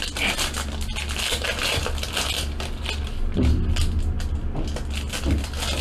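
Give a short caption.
Foil wrapper of a trading card pack crinkling and tearing as it is opened by hand, with irregular crackles throughout and a few soft knocks.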